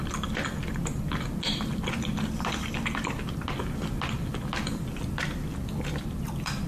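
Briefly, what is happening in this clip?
Close-miked chewing of spicy Korean rice cakes (tteokbokki), with many small sharp mouth clicks and smacks over a steady low hum.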